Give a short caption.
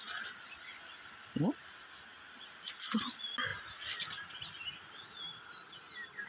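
Steady high-pitched chirring of insects.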